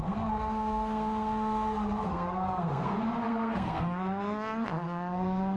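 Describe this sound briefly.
Rally cars driven flat out on a tarmac special stage. The engine note climbs and drops back again and again as the driver shifts up through the gears, with short lifts off the throttle in between.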